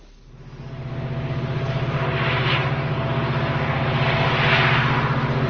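Diesel locomotive engines running with a low, fast, even throb and a faint steady whine above it. The sound fades in about half a second in, builds, then holds steady as the locomotives come out of the tunnel.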